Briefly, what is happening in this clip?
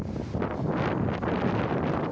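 Wind buffeting a phone's microphone in a continuous, fairly loud noise with frequent short gusts, over the wash of surf on the beach.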